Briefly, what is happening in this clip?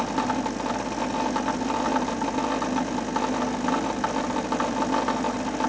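Lelit Grace espresso machine's vibratory pump humming steadily as it pulls a shot of espresso.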